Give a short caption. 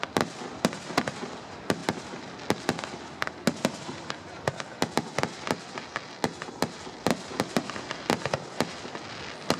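Aerial fireworks display.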